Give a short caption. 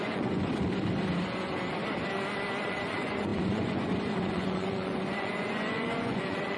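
KZ shifter kart's 125 cc two-stroke engine at racing speed, its pitch climbing and falling over and over as it accelerates along the straights and slows for corners.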